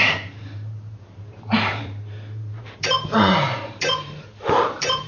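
A man exhaling sharply and forcefully as he does crunches, one breath per repetition, about six, coming faster toward the end, one or two pushed out with a strained grunt. A low steady hum runs underneath.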